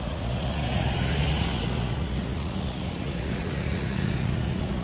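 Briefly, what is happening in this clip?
Street traffic: motor vehicles running and passing close by.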